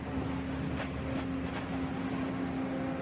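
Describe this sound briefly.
Railway passenger coaches rolling past on the rails, wheels clicking over rail joints and points.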